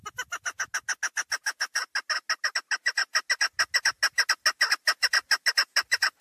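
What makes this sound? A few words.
chukar partridge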